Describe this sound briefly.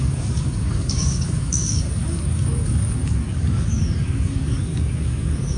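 Outdoor ambience.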